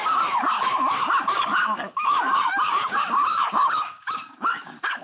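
Several miniature pinschers barking and yipping over one another in a fast, continuous scuffle, a dog squabble rather than play. The racket eases off briefly about four seconds in.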